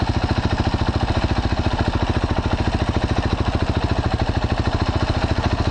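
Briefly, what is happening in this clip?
Single-cylinder engine of a KTM 690 Duke with an Akrapovic slip-on exhaust and decat bypass pipe, running at low, steady revs. The sound stays even, with no big revs.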